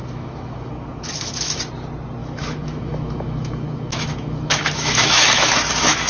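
Rustling and scraping handling noises, a few short ones and then a longer, louder stretch about four and a half to five and a half seconds in, over a steady low hum.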